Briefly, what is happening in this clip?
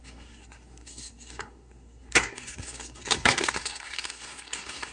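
Blocks of Ader gym chalk being crushed and crumbled by hand.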